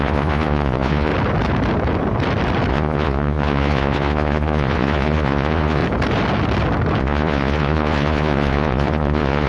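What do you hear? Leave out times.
Steady wind blasting across the microphone of a phone held out of a fast-moving passenger train, mixed with the train's running noise.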